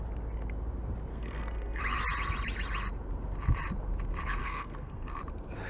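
Spinning reel being cranked under load while reeling in a hooked fish, its gears whirring in several spells, the longest about one and a half seconds in. A low rumble runs underneath.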